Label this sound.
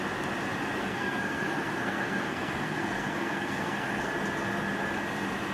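room hum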